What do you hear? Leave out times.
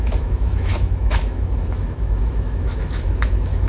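Paper and stationery being handled on a journal spread.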